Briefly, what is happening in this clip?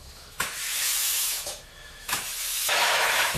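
Workshop floor being cleared and covered: bursts of swishing and rustling as interlocking foam floor mats and a drop cloth are handled and laid out, with a few sharp knocks in between.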